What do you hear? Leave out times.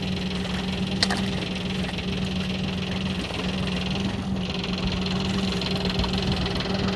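Boat's outboard motor idling with a steady, even hum.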